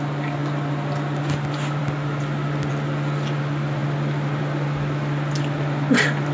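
A steady low mechanical hum, with faint wet licking and smacking of a child eating an ice cream cone; a brief louder sound about six seconds in.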